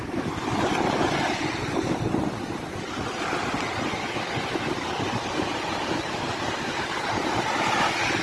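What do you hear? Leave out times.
Wind noise on the microphone over shallow surf washing up and back across wet sand.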